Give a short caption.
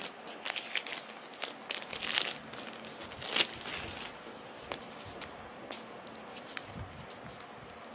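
Small cardboard Sonny Angel blind box being picked and torn open by hand.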